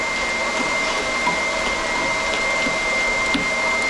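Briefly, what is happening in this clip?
A small motor running steadily with a high whine over a rushing noise.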